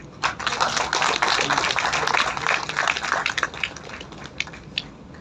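Applause from a crowd of people: dense clapping starts about half a second in, runs for about three seconds, then thins to a few last scattered claps.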